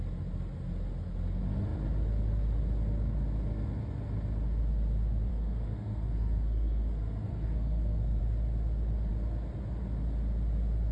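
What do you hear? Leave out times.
Motorboat engine running steadily at speed, with the rush of its churning wake.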